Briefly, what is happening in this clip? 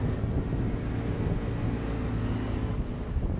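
Wind buffeting a GoPro's microphone on a moving scooter, over the scooter's small engine running and surrounding traffic.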